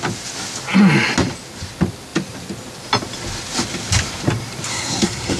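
Irregular clicks, knocks and short scrapes of hands handling battery jumper cables and metal bus bars on a bank of batteries, with the loudest scrape about a second in.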